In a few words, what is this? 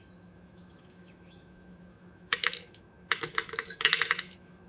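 glass teapot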